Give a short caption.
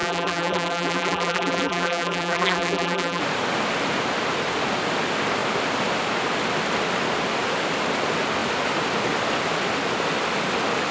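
Swift stream running high after rain, water rushing and splashing over granite boulders in a loud, steady wash.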